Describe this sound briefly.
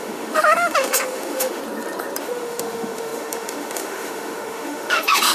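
Small metal clicks and taps from a screwdriver working on a Lucas 22D distributor's baseplate and springs.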